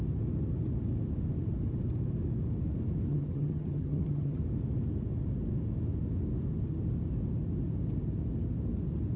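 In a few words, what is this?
jet engine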